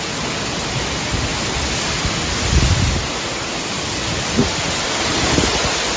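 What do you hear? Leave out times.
Hurricane rain falling hard, a steady hiss.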